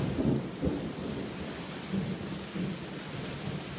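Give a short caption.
Heavy rain falling steadily, with two rolls of thunder.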